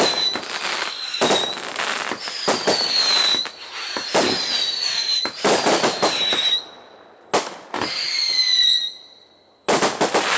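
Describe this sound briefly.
Fireworks firing a rapid run of shots, each with a short shrill whistle that drops in pitch.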